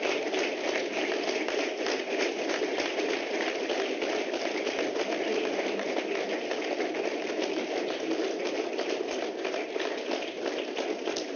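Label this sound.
applause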